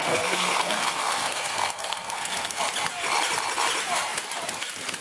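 Battery-powered crawling toy army soldier working its way across a hard floor: its small geared motor and plastic limbs clatter steadily with many fast clicks.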